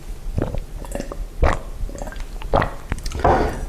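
A man gulping water from a glass: a series of short, separate swallows, irregularly spaced about half a second to a second apart.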